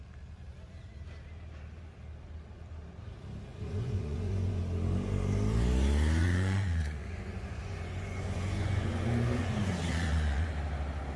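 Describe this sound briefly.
Car engines accelerating past in street traffic over a steady low rumble. There are two loud passes.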